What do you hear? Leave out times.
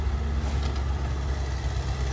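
Diesel engines of a hydraulic excavator and dump trucks running steadily while the excavator loads a truck.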